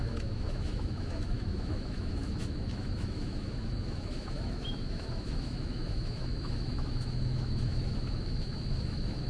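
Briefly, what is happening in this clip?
A steady, high, unbroken insect drone in woodland.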